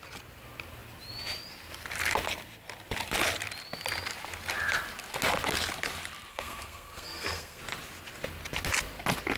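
Plastic bags and a plastic food container rustling and crackling as they are handled close to the microphone, in irregular bursts. A bird gives a short, high, rising chirp every two to three seconds.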